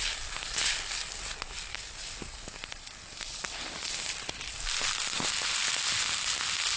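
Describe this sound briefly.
Potato and red onion frying in oil in a pan.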